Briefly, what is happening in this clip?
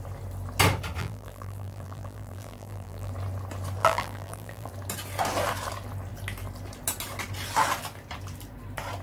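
Metal ladle stirring beef stew in a stainless steel pot, with scattered clinks and scrapes against the pot over a faint bubbling simmer.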